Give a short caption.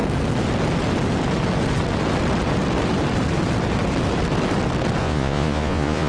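Loud steady rush from an FMS foam RC airplane's onboard camera: propeller and motor noise mixed with wind buffeting the microphone as the plane runs at high speed.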